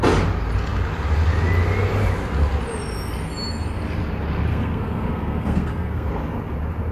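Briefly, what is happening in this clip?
Outdoor city background: a steady low rumble under an even hiss.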